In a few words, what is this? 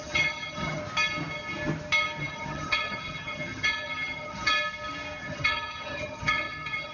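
locomotive bell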